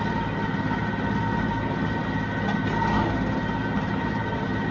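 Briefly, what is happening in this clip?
John Deere 5055D diesel tractor running steadily, driving a John Deere 348 square baler. Several steady high whining tones sit over the engine's drone.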